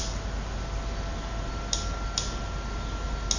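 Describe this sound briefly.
Computer mouse clicking.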